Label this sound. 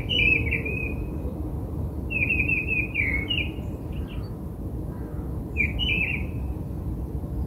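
bird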